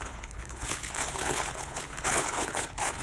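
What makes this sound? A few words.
plastic packaging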